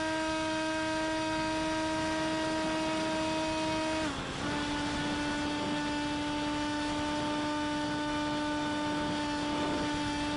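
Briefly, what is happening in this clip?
Electric motor and propeller of a Bixler RC plane, heard from the plane's own camera, with wind rush.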